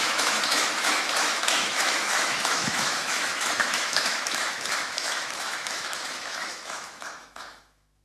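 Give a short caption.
Congregation applauding, the clapping slowly dying down.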